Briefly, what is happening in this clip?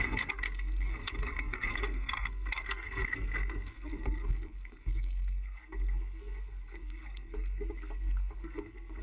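Water rushing and splashing past the bow of a sailboat running under spinnaker, with wind buffeting the microphone as a constant deep rumble. The rush swells and fades with the waves, with a few sharp knocks.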